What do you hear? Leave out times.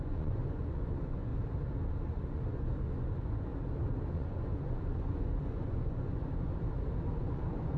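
Car driving at a steady pace: constant low engine hum and road rumble from the tyres, with no change in speed.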